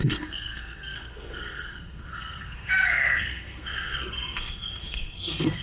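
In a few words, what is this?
crow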